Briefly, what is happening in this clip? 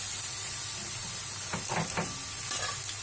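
Oil sizzling steadily as vegetable Manchurian balls finish deep-frying golden brown, with sharp metal clinks of a slotted steel spoon against the pan as the balls are lifted out.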